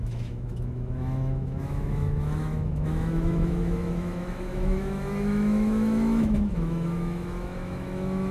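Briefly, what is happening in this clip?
Four-cylinder petrol engine of a hard-driven hot hatch pulling and lifting off through a series of bends, its note climbing and dropping back several times, over steady road noise inside the car.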